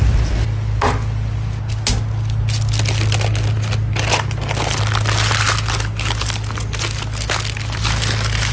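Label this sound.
parchment paper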